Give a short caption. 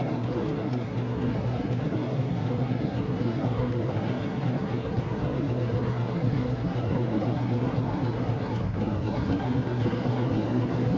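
Fowler B5 steam road locomotive running past with a steady mechanical clatter.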